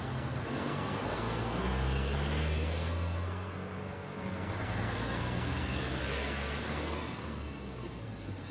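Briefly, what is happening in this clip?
Road traffic: vehicle engines running with tyre and road noise.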